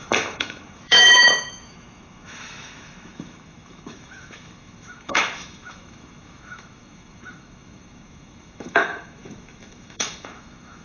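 A steel tool clatters onto concrete with a ringing metallic clang about half a second in, the loudest sound here. A few scattered duller knocks and clunks follow as the cast-iron engine block is handled.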